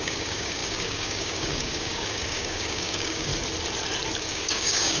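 Mutton and potato pieces sizzling steadily in a wok as a thin, mixed meat-masala paste is poured in and stirred through. There is a single light knock about four and a half seconds in.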